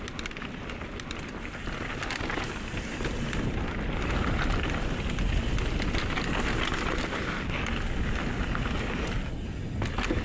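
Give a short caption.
Mountain bike ridden fast down a dirt trail: tyres crunching over dirt and loose rock, with frequent clicks and knocks from the bike over bumps. Steady wind rumble on the microphone.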